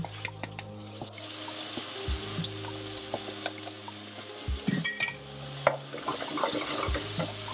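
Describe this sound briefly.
Mushrooms and diced onion sizzling in olive oil in a frying pan. A garlic press clicks and knocks as garlic is squeezed into the pan.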